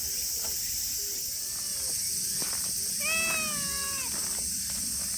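Silver tabby cat meowing: a faint meow about one and a half seconds in, then a longer, louder one a little past two and a half seconds in, its pitch rising and then falling. A steady high hiss runs underneath.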